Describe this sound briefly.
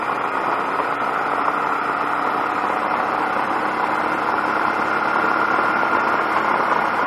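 Honda NT700V motorcycle riding at road speed: steady wind noise over the mic with the V-twin engine running underneath.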